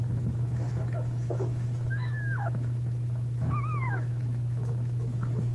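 Newborn kittens mewing faintly: three thin, high cries, each one falling in pitch, with a steady low hum underneath.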